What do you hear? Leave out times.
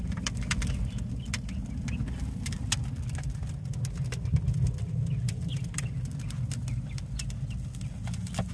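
Split-wood fire burning in the firebox of a large barrel grill, crackling with irregular sharp snaps over a low steady rumble.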